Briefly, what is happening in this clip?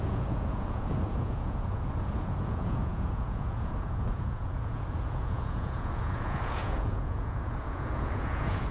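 Steady road and wind noise of a car driving, a constant low rumble.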